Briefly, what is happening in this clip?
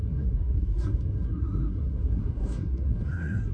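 Steady low vehicle rumble, with several short, high-pitched wavering cries over it.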